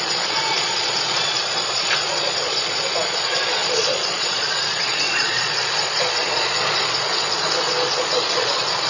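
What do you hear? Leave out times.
Steady high-pitched buzzing chorus of insects.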